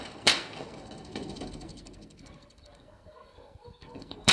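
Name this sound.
metal gate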